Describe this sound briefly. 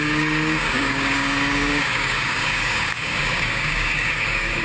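Supermoto motorcycle engine at speed, the revs climbing and falling again and again.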